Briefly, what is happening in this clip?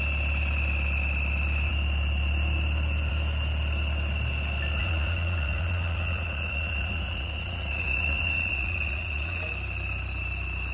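Mahindra Bolero pickup's engine running with a steady high-pitched squeal over it that shifts slightly in pitch a few times, the sound of a failing clutch release bearing.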